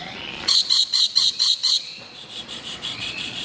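Rainbow lorikeet calling: a run of about seven shrill, evenly spaced notes starting about half a second in, then a softer, quicker run of notes.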